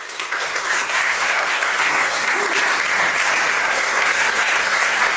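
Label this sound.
audience applause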